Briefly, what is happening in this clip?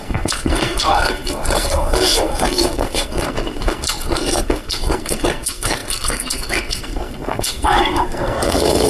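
Close-miked eating: chewing and slurping spoonfuls of soft tofu in broth.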